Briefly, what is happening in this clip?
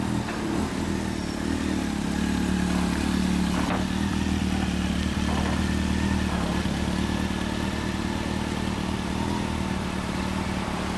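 Two motorcycles idling steadily, a Honda CB1100 EX and a Honda PCX125 scooter, one of them fitted with a White Knight aftermarket muffler.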